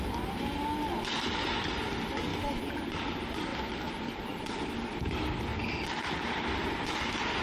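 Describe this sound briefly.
Indoor badminton arena sound: a steady din of spectators' voices with irregular sharp knocks of racket-on-shuttlecock strikes and players' footwork.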